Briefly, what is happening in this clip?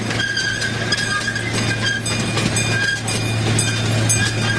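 Ride-on miniature train running along its track, heard from a passenger car.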